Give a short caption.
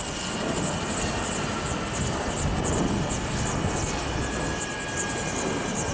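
Bell 429 twin-turbine helicopter running on the pad with its rotors turning: a steady turbine whine over a fast, pulsing rotor swish.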